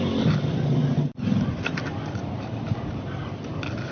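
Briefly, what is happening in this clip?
A knife slicing crisp breaded fried pork against a plastic cutting board, giving a few faint scattered clicks, over a steady low hum.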